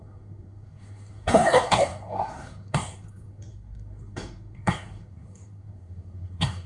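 A cough about one and a half seconds in, then a few short, sharp clicks of glasses and dishes on the table, over a faint steady low hum.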